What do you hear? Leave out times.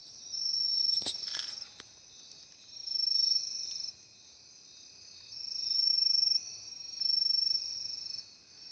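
Night insects calling.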